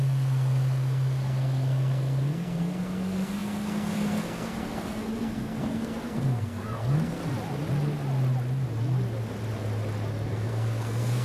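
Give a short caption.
A motor's low, steady hum.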